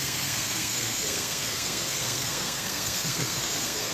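Toy trains running on a large layout: a steady rolling whir and rumble of wheels on metal track, with no break or sharp event.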